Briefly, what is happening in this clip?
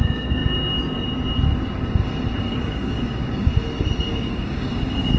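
Intermodal freight train rounding a tight curve: a steady high-pitched wheel squeal over the low rumble of the train.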